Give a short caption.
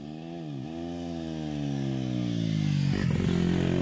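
Racing motorcycle engine approaching, growing louder as it comes up to the hairpin, its pitch falling and rising through braking, gear changes and acceleration out of the bend.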